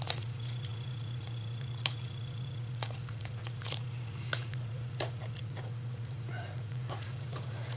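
Plastic shrink wrap on a DVD case being picked at and peeled by fingernails: scattered small crinkles and clicks, over a steady low hum.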